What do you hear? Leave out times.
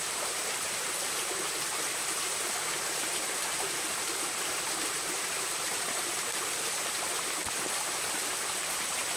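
A shallow jungle river flowing over rocks: a steady, even rush of water, with a thin, steady high tone running over it.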